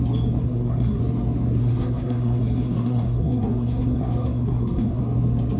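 A run of faint light clicks, about two or three a second, from gloved hands handling plastic IV tubing and its drip chamber, over a steady low hum.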